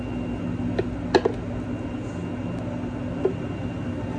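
A spoon tapping and scraping against a tall glass as watermelon granita is spooned in, giving a few light clicks: a pair just over a second in and one more later. A steady low machine hum runs underneath.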